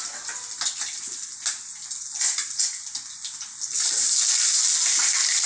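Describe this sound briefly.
Meat frying in hot oil in a frying pan: a few clicks of tongs and utensils.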